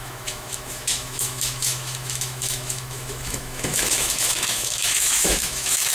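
Crinkling and rustling of a thin sheet being pressed by hand onto a wet acrylic painting and then peeled away, lifting paint off the surface. The rustling is loudest from about three and a half to six seconds in.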